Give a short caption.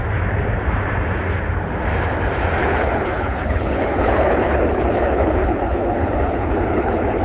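Jet engines of an Airbus A330-200 on its landing rollout, with wing spoilers raised.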